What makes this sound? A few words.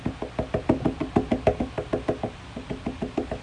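door knock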